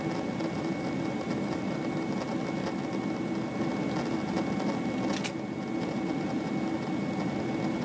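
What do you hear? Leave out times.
Steady cabin noise of a Boeing 767-300ER's twin jet engines and rushing air during the climb, heard from inside the cabin.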